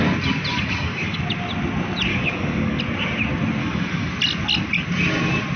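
Chicks peeping: many short, high, falling chirps, with a louder cluster about four seconds in. A single sharp thump just after the start.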